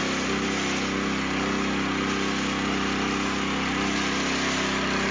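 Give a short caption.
Small engine of a mini tractor running steadily under load while the tractor and its trailer are stuck in mud.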